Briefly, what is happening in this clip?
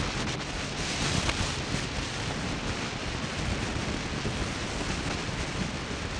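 Wind rushing over an action camera's microphone on a moving motorcycle: a steady noisy rush with no clear engine note.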